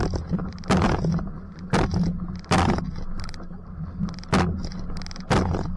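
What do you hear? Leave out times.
Outrigger canoe paddle strokes in a fast sprint.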